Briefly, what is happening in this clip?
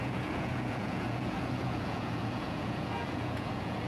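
Coach bus engine running steadily with a low hum as the bus pulls away slowly and drives off.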